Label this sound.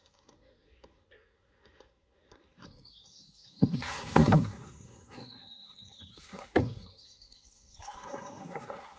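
canoe paddle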